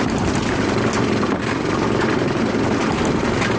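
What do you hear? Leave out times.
Outboard motor of a small fishing boat running steadily, with a few light knocks scattered through.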